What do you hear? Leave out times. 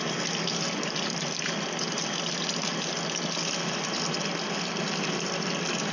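Tap water running steadily from a faucet into a stainless steel sink, splashing over fish being rinsed and into a plastic colander.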